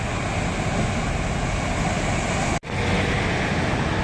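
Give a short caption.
Surf breaking and washing over the rocks below a cliff, a steady rush of water with wind buffeting the microphone.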